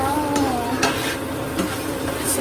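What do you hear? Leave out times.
A spatula stirring and scraping through salted squid and petai sambal frying in a nonstick wok, over a steady sizzle, with several sharp clicks of the spatula against the pan.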